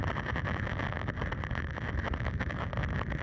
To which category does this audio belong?
Sound effects > Other